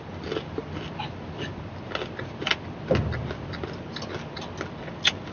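Close-up eating sounds: biting and chewing fried fish, with many small crunches and mouth clicks and a brief low thud about two and a half seconds in.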